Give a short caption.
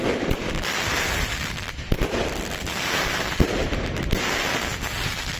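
Argento Expression firework battery firing shot after shot, each launch a sharp report, under a continuous dense crackling of its gold crackle (Goldcracker) stars.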